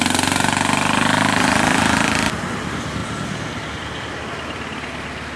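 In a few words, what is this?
truck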